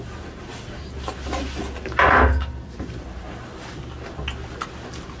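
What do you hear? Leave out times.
A dachshund chewing and biting on raw chicken, with small wet clicks and crunches throughout.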